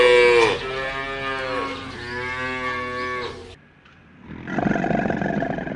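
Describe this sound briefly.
A cow mooing: about three long, drawn-out calls in a row.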